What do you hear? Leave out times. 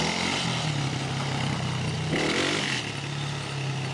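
Small Suzuki quad's engine running under a child rider, its pitch and loudness rising and falling with the throttle.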